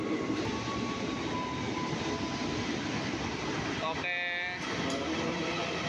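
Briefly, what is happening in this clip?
Trains passing close by a station platform: a KRL electric commuter train rolls in, and a diesel locomotive hauling a parcel train runs through on the near track, with a loud steady rumble and wheel clatter.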